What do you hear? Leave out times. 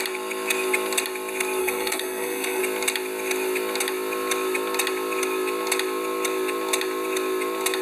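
Engine and geared drive of a 5-inch gauge model Heisler locomotive running on compressed air at about 8 psi.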